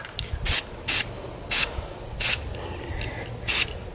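Aerosol spray-paint can spraying satin black paint in about six short bursts of hiss.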